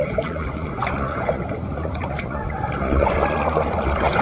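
Shallow sea water lapping and trickling at the shoreline, with a few faint clicks from the rod and reel being handled.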